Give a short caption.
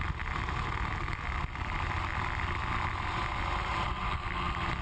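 Rotax Max 125 single-cylinder two-stroke kart engine running hard at track speed, heard onboard.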